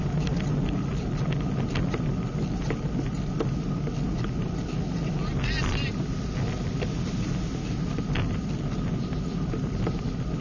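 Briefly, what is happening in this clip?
Wind rushing over an action camera's microphone during a group road-bike ride.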